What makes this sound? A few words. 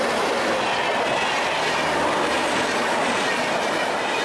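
train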